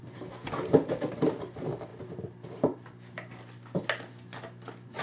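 Plastic blister pack of a cat toy being handled against a cardboard box: a run of rustling and crinkling with several sharp clacks, over a faint steady hum.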